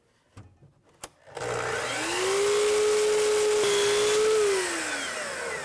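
Sliding compound miter saw starting up about one and a half seconds in, its whine rising to full speed and holding steady as the blade is brought down through a length of stain-grade molding to cut a miter. After the cut the motor is released and the blade winds down with a slowly falling whine.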